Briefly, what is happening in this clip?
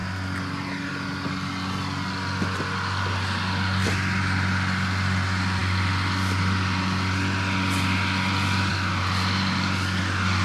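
Tractor engine running steadily under load while mowing hay, heard from inside the cab, with a steady low hum.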